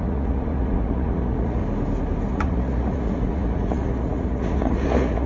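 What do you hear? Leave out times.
Steady low rumble of vehicle engines running in a truck loading area.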